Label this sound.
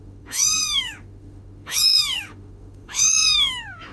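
cat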